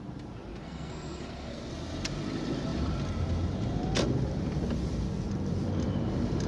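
Car engine and road noise heard from inside the cabin, growing louder as the car pulls away from a junction and picks up speed. A faint click about two seconds in and a sharper click about four seconds in.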